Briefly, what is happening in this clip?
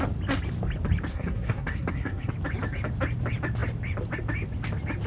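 Ducks quacking in short repeated calls, with chickens calling among them.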